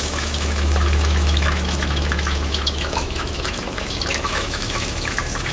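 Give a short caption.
Chicken pieces deep-frying in a pot of hot oil: steady sizzling full of crackles and pops, swelling louder a few times, over a low steady hum.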